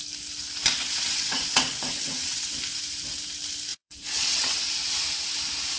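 Chopped onion and tomato sizzling in hot oil in a kadai while a metal spatula stirs them, scraping the pan. Two sharp knocks of the spatula on the pan about a half and one and a half seconds in, and the sound breaks off for a moment just past the middle.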